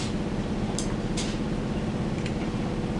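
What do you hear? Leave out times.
Steady mechanical hum with a few light clicks and ticks scattered through it as small new rings are fitted by hand on top of a motorcycle engine.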